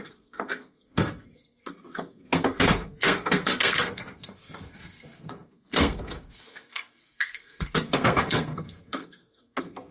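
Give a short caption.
Hard plastic pieces of a One Fast Cat cat exercise wheel being unclipped, handled and set down.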